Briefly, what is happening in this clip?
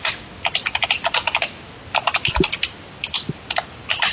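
Typing on a computer keyboard.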